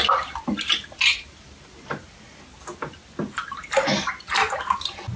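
A baby's hands slapping and patting shallow bathwater, making irregular small splashes and sloshes.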